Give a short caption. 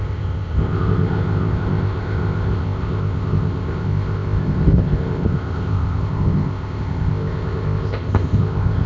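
Excavator's diesel engine running, with a steady whine from its hydraulics that wavers in pitch as the fork grab attachment is turned and tilted.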